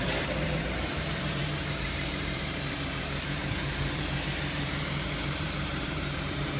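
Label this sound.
pressure washer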